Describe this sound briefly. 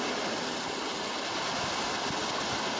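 Mountain stream tumbling over rocks in small waterfalls: a steady rush of water.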